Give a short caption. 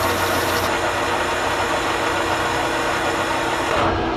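Hand tools scraping and clicking in the holes of a painted metal casting as paint and burrs are cleaned out and the threads chased.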